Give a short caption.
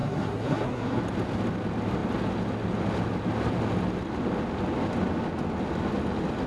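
Car driving at a steady speed on a paved road: a constant engine hum and tyre noise.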